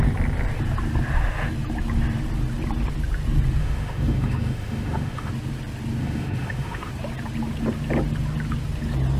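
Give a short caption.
Small fishing boat under way while trolling.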